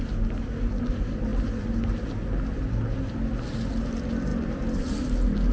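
Low steady rumble of distant traffic, with a faint engine hum running under it.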